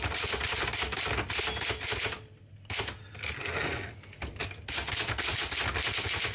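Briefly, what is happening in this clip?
1958 Adler Special manual typewriter being typed on.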